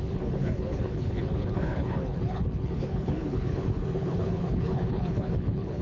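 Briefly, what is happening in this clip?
Steady rumble with a constant mechanical hum inside a Komagatake Ropeway aerial tramway cabin as it runs downhill along its cables.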